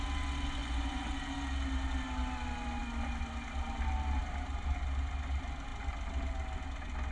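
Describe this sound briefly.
Renault 120.14 tractor's diesel engine running under way, heard close to the engine.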